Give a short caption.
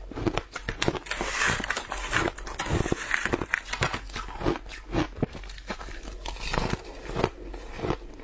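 Shaved ice being bitten and crunched in the mouth: a steady stream of crisp crunches, mouthful after mouthful.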